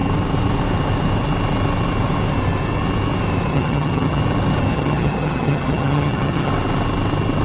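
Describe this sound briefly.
Helicopter in flight.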